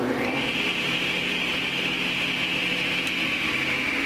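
Delta Unisaw repulsion-induction 'bullet' motor switched on: its whine climbs over about half a second as it comes up to speed, then runs steadily over a low hum. It gets up to speed very quickly with none of the earlier growling, now that the shorting necklace spring is tightened all the way around.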